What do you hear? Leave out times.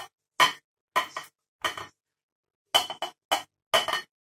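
A metal spoon clinking and scraping against a white-coated pan and a china bowl as curry is spooned out.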